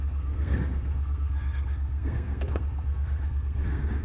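Triumph Street Scrambler's parallel-twin engine running at low revs while the motorcycle rides slowly over a rocky dirt track. A few sharp knocks come about two and a half seconds in.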